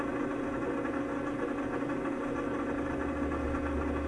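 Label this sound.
vibration machine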